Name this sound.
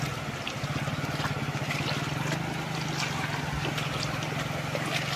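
motorcycle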